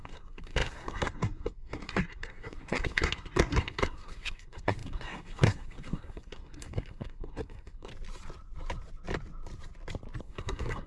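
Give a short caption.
Hard plastic console parts and wiring being handled and fitted back into a car's centre console: a busy run of clicks, knocks and scrapes.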